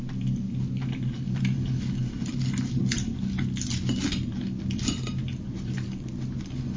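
Onion rings being picked over and moved about on a ceramic plate, with several light clicks and scrapes of the rings and fingers against the plate between about two and a half and five seconds in.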